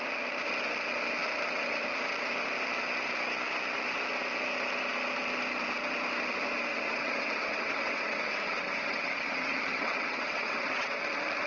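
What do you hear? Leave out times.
KTM 1050 Adventure's V-twin engine running steadily under way, picked up close to the engine cases and rear wheel, mixed with continuous tyre and road noise. The engine note shifts only slightly.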